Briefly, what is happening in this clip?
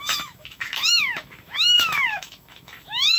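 Newborn Maine Coon × Sphynx kittens mewing over and over.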